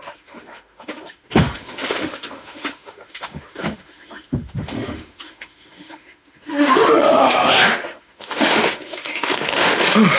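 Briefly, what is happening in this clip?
A quiet room with a faint steady hum.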